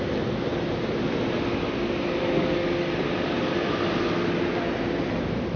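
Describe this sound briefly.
Street traffic.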